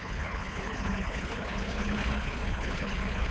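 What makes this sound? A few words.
garbage truck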